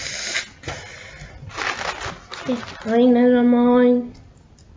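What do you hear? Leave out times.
A person breathing noisily through the nose, in several short sniffing or blowing breaths, with sinus congestion.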